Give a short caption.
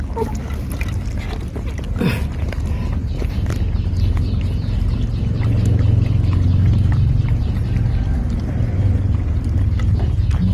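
A litter of puppies lapping milk from a plate and a mother dog eating soup from a bowl: many small, quick wet laps and slurps.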